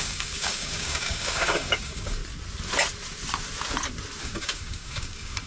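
Tomatoes being cut by hand with a small knife, the pieces dropping into a pot: soft cuts and scattered small taps, the sharpest about three seconds in.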